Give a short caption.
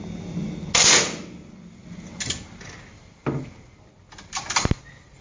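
Air rifle shots in running-target shooting.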